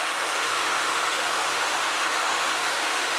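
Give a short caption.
Flushing pump running loudly and steadily as it circulates water through a closed heating circuit during chemical cleaning.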